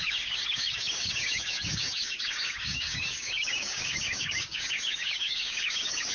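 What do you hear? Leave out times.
Noisy chorus of many sooty-headed bulbuls (kutilang) chattering and calling over one another, a rowdy lure recording meant to draw in wild bulbuls.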